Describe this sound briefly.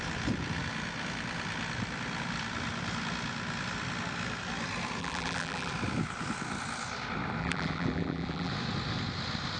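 Ford 7840 tractor's diesel engine running steadily under load as it pulls a reversible plough through stubble, with a few brief knocks along the way.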